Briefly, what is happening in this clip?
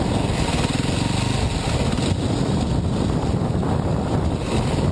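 Dirt bike engine running under changing throttle, its pitch rising and falling, under a steady rushing noise as the bike rides a forest trail, heard from the rider's helmet camera.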